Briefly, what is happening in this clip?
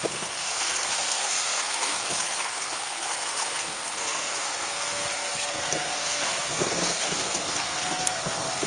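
25 hp two-stroke Mercury outboard running at speed on a passing inflatable tunnel-hull boat, its engine note faint under steady wind noise on the microphone.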